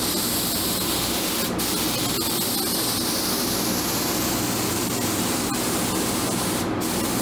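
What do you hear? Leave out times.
HVLP spray gun hissing steadily as it sprays pre-catalysed lacquer, with a steady low hum underneath.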